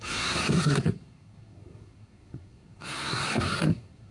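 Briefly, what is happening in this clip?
Cordless drill boring drain holes through the bottom of a plastic battery box.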